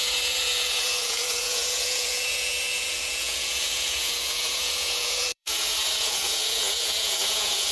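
Small battery-powered mini chainsaw running with a steady high motor whine. After a momentary break about two-thirds through, its pitch wavers up and down as it cuts into dry, dead brush.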